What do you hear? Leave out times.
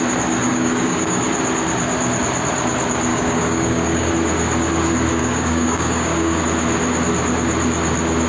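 Steady background noise: a constant high-pitched tone over a low hum and an even hiss, with no strokes or breaks.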